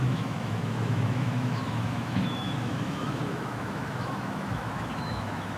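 Outdoor background: a low, steady rumble with a few faint, brief bird chirps.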